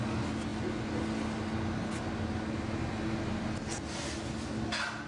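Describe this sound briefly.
Steady mechanical hum with two constant low tones, with short scratchy rustles now and then.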